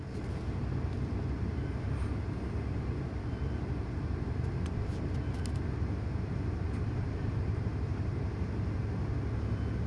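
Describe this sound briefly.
Steady low rumble of a 1978 Hawker Siddeley Canada bilevel commuter coach rolling along the track, heard from inside the car.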